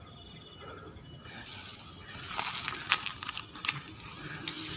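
Leaves and twigs rustling and crackling as a man pushes through dense, leafy undergrowth by hand, with sharp snaps from about halfway through.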